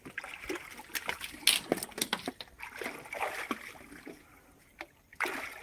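Irregular splashing water: a hooked rohu thrashing at the surface close to the bank, and the angler wading into shallow water to land it.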